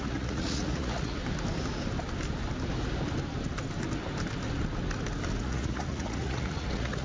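Street ambience while walking beside a city road: a loud, steady low rumble of passing traffic and wind on the microphone, with footsteps on stone paving.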